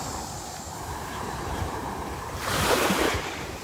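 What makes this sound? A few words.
waves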